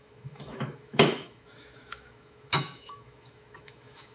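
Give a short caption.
Steel hand tools and punches clinking and knocking as they are handled and set against the rifle's muzzle device: a handful of sharp metallic clinks.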